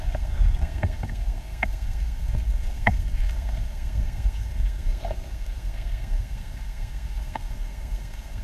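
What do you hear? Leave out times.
Muffled low rumble of river current flowing past an underwater camera's housing, with scattered sharp clicks.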